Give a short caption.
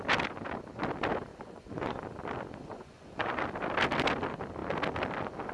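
Wind buffeting the microphone in irregular gusts, with a faint background of traffic.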